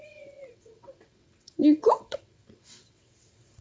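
A puppy vocalizing: a faint, thin whine that rises and falls over the first second, then a short, louder whining yelp that sweeps upward in pitch about two seconds in.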